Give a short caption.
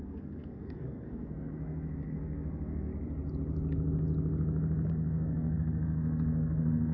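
Small boat motor running with a steady low hum and a few faint clicks.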